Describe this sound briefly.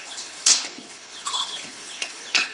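Machete striking whole coconuts held in the hand, cracking the shells open into halves for copra.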